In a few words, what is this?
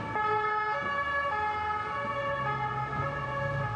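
siren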